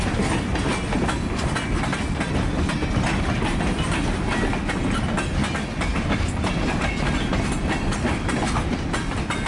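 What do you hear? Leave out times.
Canadian National freight train of empty open-top hopper and gondola cars rolling past at close range. A steady, loud rolling noise of steel wheels on rail is laced with constant clickety-clack and knocks from the wheels and couplers.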